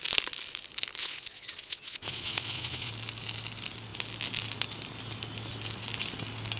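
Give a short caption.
A wood fire crackling and popping, with green pimiento peppers sizzling in a steel pan set over the flames and embers.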